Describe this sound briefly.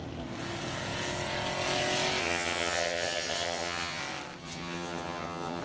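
Several stock race cars' engines running hard around an oval track. Their overlapping engine notes rise and fall as the cars come past and move away, loud throughout.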